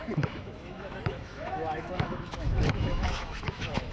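Basketball bouncing on a hard outdoor court: about five sharp bounces, roughly a second apart, with players' voices around.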